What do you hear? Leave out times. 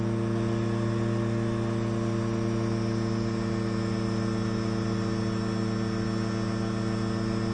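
Light aircraft's engine and propeller running at a steady cruise setting, heard from inside the cockpit, with an even pitch and no change in power.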